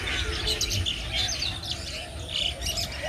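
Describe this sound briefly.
Many small birds chirping and twittering in quick, overlapping short notes, over a low steady rumble.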